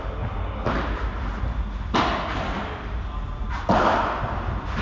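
Padel rackets hitting the ball in a rally: three sharp pops, each ringing briefly in the hall. The last and loudest, about four seconds in, is an overhead swing.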